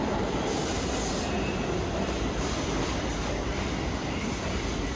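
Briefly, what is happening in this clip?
New York City subway 2 train of R142 cars pulling into the station and slowing along the platform, a steady rumble of wheels on rail that slowly fades as it brakes.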